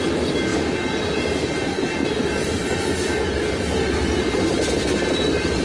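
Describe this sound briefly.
Freight train of covered hopper cars rolling past steadily, with the continuous noise of steel wheels running on the rails.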